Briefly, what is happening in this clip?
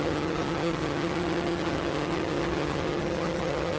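Spec Racer Ford's four-cylinder engine at racing speed, loud and close from an open cockpit.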